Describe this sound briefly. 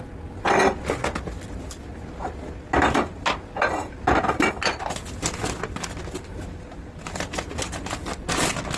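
Glass storage jars and their metal lids being handled and set down on a hard kitchen countertop.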